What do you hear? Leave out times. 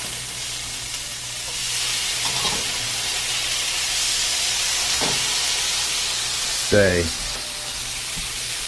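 Food frying in a hot pan.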